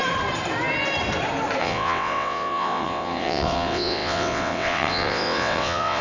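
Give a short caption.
A basketball bouncing repeatedly on a hardwood gym floor.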